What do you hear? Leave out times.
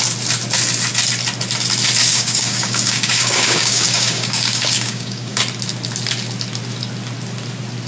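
Fingers crinkling and rustling a rolling paper and crumbling dry herb while rolling a joint: scattered small clicks.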